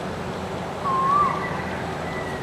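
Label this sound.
animal call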